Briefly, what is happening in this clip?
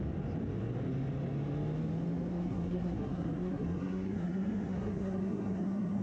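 Kawasaki racing motorcycle engine heard from on board.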